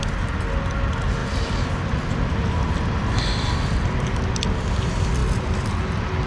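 Steady low outdoor rumble, with a few faint clicks and rustles as a lure's hooks are worked out of a small northern pike's mouth.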